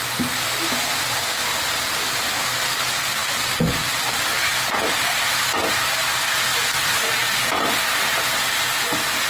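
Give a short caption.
Fenugreek leaves sizzling in oil in a kadhai.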